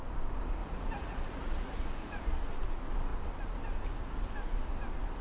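A steady low rumble and hiss, with scattered short, faint bird calls over it.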